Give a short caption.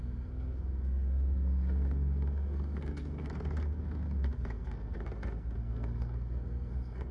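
Diesel engine of a Dennis Trident 2 double-decker bus idling with a steady low hum.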